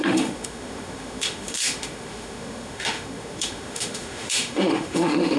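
Eating snow crab legs: wet mouth sounds and chewing, broken by about five sharp clicks of crab shell. The chewing gets louder in the last second.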